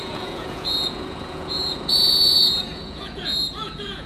Tecnológico de Monterrey Campus Santa Fe, Santa Fe, Ciudad de México, D.F. - Training
Elite private university. College football training and construction work as background noise.